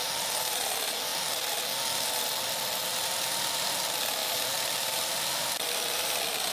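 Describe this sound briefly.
Electric power-tool motor driving a small homemade wood lathe, running steadily with a whine that wavers up and down in pitch over a high hiss as a glued wood block spins.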